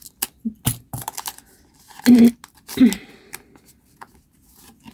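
Foil wrapper of a Pokémon trading card booster pack being torn open and crinkled as the cards are worked out, a string of sharp little crackles and rips. Two short vocal murmurs about two and three seconds in are the loudest sounds.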